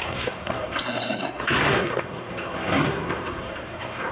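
Covered enamelware roasting pan set onto a wire oven rack and slid in: a short scraping clatter of metal on metal, with a brief high beep just before it and a lighter knock about a second later.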